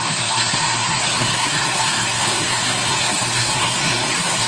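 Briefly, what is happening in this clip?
Steady low roar of a gas stove's lit burners, even throughout with no breaks.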